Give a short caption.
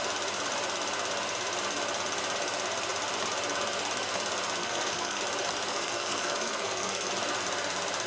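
16mm cine film projector running, its shutter and claw mechanism giving a steady, rapid mechanical clatter over a hiss.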